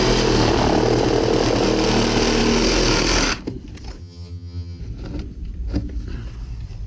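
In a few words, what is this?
reciprocating saw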